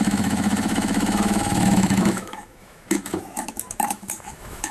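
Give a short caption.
Industrial sewing machine stitching trouser fabric while back-tacking a seam: three or four short runs.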